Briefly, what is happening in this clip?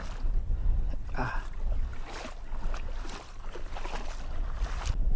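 Wind buffeting the microphone in a low, steady rumble, over water sloshing and splashing around legs wading through shallow water.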